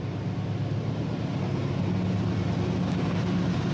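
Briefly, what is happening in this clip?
CSX GE AC6000CW diesel locomotive approaching, its low engine drone growing steadily louder as it nears.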